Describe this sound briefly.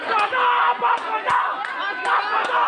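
A large crowd cheering and shouting, many voices calling out at once in overlapping rising and falling shouts.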